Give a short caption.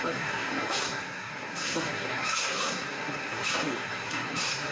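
Firewood processing machine with an inclined conveyor running steadily, with frequent sharp knocks and wooden clatter as slab wood is cut and the pieces drop and ride up the conveyor.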